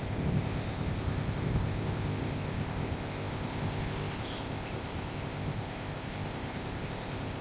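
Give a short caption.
Krishna River floodwater pouring through the open barrage gates and churning downstream, a steady, unbroken rush of heavy water flow.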